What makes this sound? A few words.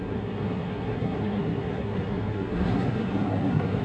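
bus engine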